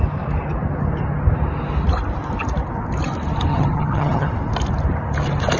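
A large hooked fish thrashing and splashing at the surface of the water, in uneven splashes from about one and a half seconds in, over a steady background hiss.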